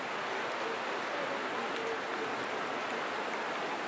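Steady outdoor hiss of a night street, with faint distant voices.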